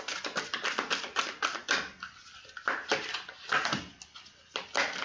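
A deck of tarot cards being shuffled and handled by hand: a quick run of light card flicks and taps, broken by several sharper slaps.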